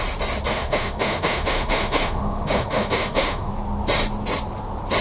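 Aerosol spray can of miniature primer being sprayed in a series of hissing bursts, short and rapid at first, then longer bursts with brief gaps.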